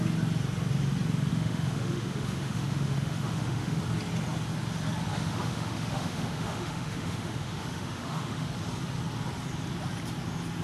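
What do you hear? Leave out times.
A motor engine running steadily.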